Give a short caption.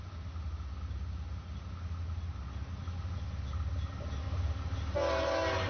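Florida East Coast Railway freight train approaching, its low rumble growing steadily louder as it nears.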